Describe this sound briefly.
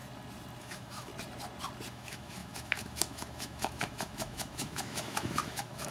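Beagle licking itself.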